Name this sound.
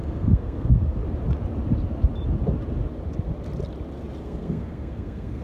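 wind noise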